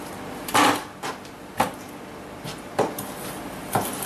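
Knife chopping hard frozen banana on a plastic cutting board: about six sharp, irregular knocks of the blade going through and hitting the board, the loudest about a second in.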